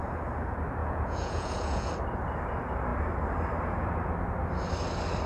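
Steady outdoor background rush, with a bird giving a short high call twice, about a second in and again near the end.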